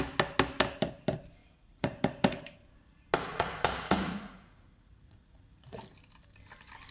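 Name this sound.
spoon and strainer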